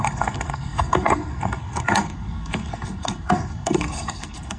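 Refrigerator control board being fitted back into its housing: plastic wire-harness plugs and the board clicking into place, with a handful of sharp, irregularly spaced clicks over light handling rustle.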